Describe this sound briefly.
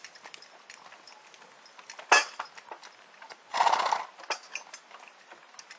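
Percheron draft horses standing in harness: scattered clinks and knocks from the harness and trace chains.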